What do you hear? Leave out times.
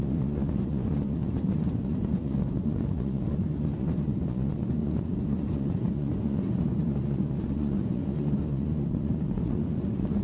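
Boeing 737 jet engines and the wheels' runway rumble, heard from inside the cabin over the wing as the airliner rolls for takeoff.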